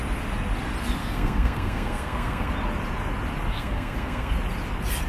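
Steady outdoor city background noise: an even low rumble with a hiss over it, with a few faint ticks near the end.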